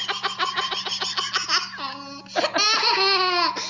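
A baby laughing hard in a quick run of short pulses, about seven a second, for the first two seconds, then louder, longer laughing about three seconds in.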